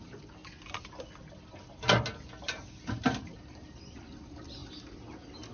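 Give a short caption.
Scattered knocks and clicks of fishing gear being handled on a boat's bait board.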